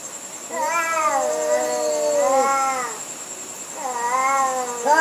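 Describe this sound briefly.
Two cats yowling at each other in a standoff: long, drawn-out caterwauls that waver up and down in pitch, three spells of calling, the last and loudest with the two voices overlapping.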